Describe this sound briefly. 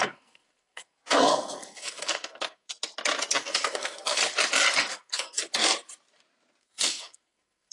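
Fast-forwarded rustling and tearing of a Pokémon TCG box's cardboard and plastic packaging as it is opened by hand, in irregular bursts with short silent gaps between them.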